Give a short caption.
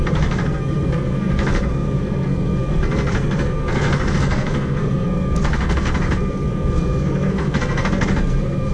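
Cabin noise inside an Embraer E190/195 jet taxiing.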